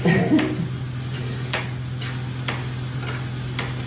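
Chef's knife dicing tomatoes on a plastic chopping board: short sharp knocks of the blade hitting the board, about two a second.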